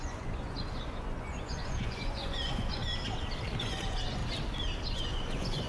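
Birds chirping in many short calls over steady low outdoor background noise.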